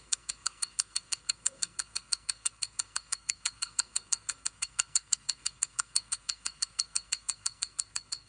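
Mechanical pocket watch ticking: its balance and escapement beat evenly at about five ticks a second, fading out near the end.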